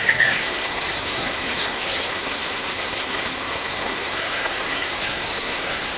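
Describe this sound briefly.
Steady rush of a waterfall, with birds calling over it.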